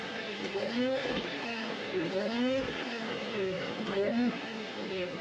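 2022 BMW X4 M Competition's 3.0-litre twin-turbo inline-six, heard at its quad exhaust tips, revved repeatedly while standing still. The pitch rises and falls in quick blips about once a second.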